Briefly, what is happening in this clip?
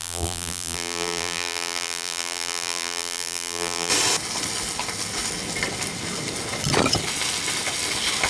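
Deer tenderloin and sweet potato slices sizzling in a steel mess-tin pan over a fire.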